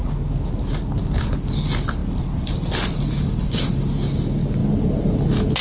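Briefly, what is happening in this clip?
Siberian huskies nosing and pawing in loose soil and gravel: scattered soft crunches and scrapes.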